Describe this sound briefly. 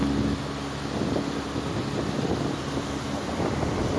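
A pontoon boat's motor running under way over a rush of wind and water.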